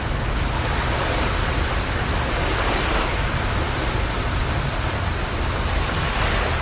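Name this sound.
waves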